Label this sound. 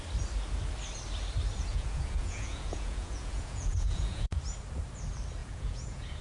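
wind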